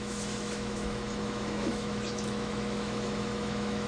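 Steady low electrical hum with a light hiss: room tone during a pause in speech.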